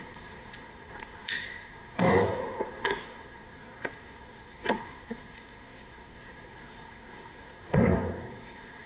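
Sharp metal-on-metal knocks and clanks from hand tools worked against a steel tank clutch assembly: about five strikes, the two loudest ringing on for a moment afterwards.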